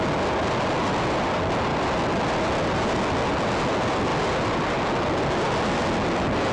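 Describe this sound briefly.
A car driving steadily along a highway: a constant, very loud rush of road and wind noise heard from inside the car, unchanging throughout.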